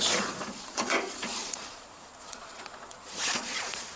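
Rustling of heavy winter clothing and handling noises as a person settles on a garden tractor and reaches for its controls, with one sharp knock about a second in. The engine is not running.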